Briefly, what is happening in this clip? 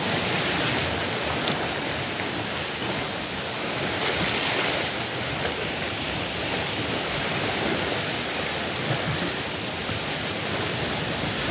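Sea waves breaking and washing against a rocky shore in a steady surf.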